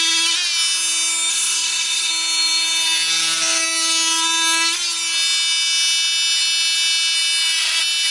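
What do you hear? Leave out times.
Flex cordless oscillating multi-tool running at speed with its blade cutting into a wooden log: a loud, steady high buzz with many overtones, faltering briefly a few times before picking up again.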